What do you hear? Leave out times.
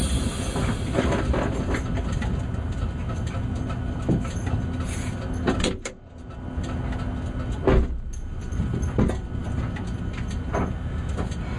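Honda NSX's 3.2-litre V6 idling with a steady low rumble, heard through the engine-cover glass. About half a dozen sharp knocks break in at scattered moments.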